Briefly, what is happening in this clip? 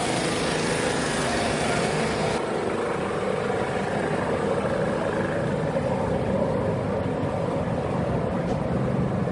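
Busy city-street ambience: steady traffic noise from passing cars and minibuses.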